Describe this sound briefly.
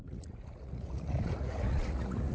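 Wind buffeting the microphone.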